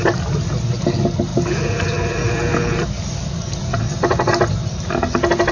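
Outdoor ambience with a steady high-pitched insect drone, a few soft clicks, and two short bursts of rapid clicking or chattering in the second half.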